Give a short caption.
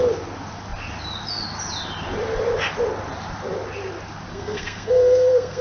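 A pigeon cooing in two runs of low, evenly spaced notes.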